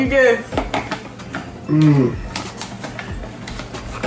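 Irregular crisp clicks and crackles of Pringles potato crisps, with a voice briefly at the start and again about two seconds in.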